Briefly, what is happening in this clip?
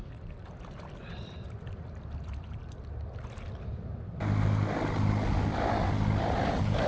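Low rumble of water and wind around a kayak.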